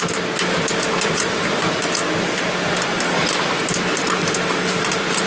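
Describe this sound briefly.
Irregular light metallic clicks and ticks of a homemade cotter-pin pick and torsion bar working the tumblers inside a small tool-chest drawer lock, over a steady low hum.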